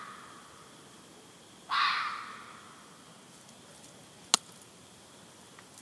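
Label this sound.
fisher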